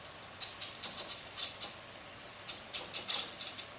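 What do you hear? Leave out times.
Small servo motors in a 3D-printed robotic hand whirring in short bursts as they drive the fingers, starting and stopping over and over.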